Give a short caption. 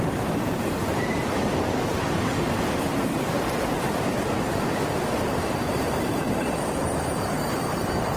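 Freight cars rolling past close by: a steady rumble and clatter of steel wheels on the rails.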